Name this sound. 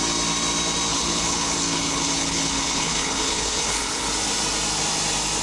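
CNC lathe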